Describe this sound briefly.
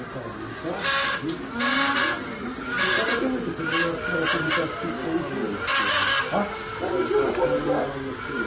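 Indistinct voices of people talking in the background, with about seven brief noisy rushes scattered through it.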